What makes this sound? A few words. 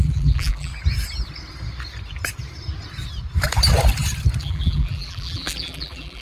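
songbird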